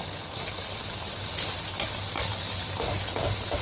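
Sauce bubbling and sizzling in a wok full of chicken and vegetables as it reduces and thickens. A wooden spatula knocks and scrapes against the pan a few times in the second half.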